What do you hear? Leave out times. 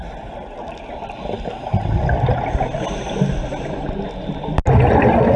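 Scuba regulator breathing underwater.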